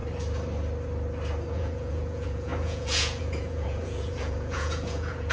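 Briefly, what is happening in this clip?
Several short scrapes and rustles of food being handled and prepared at a kitchen worktop, about five in all, over a steady low hum and a faint steady tone.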